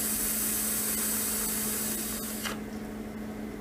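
Fogger V4 rebuildable tank atomizer fired during a long drag: a steady hiss of the coil vaporising e-liquid and air drawn through the tank, cutting off about two and a half seconds in. A steady low hum runs underneath.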